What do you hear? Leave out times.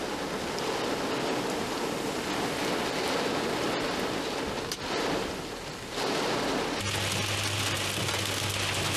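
Heavy rain pouring.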